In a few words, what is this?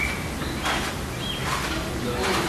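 resistance band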